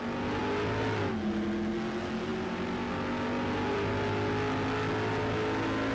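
Car engine accelerating hard. Its pitch climbs, drops sharply at a gear change about one and a half seconds in, then climbs steadily again.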